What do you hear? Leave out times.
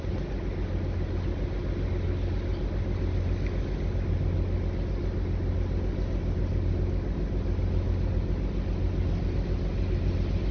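Cargo ship's diesel engine running steadily under way, heard on board as an even low drone.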